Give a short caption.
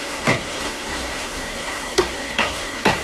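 Hands patting and handling roti dough on a floured countertop: a scatter of short, irregular taps and knocks, about eight of them.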